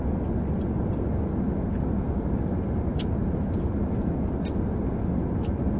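Steady low hum of a car's interior, with faint scattered clicks and smacks from gummy candy being squeezed out of pouches and eaten.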